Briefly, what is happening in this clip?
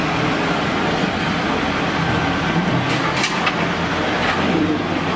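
Komatsu WA470 wheel loader's diesel engine running steadily under load while it works its raised bucket.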